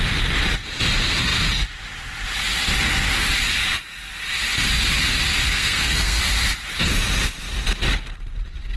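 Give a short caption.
Freefall wind rushing over a helmet-mounted camera's microphone: a loud, steady rush of air with several brief dropouts.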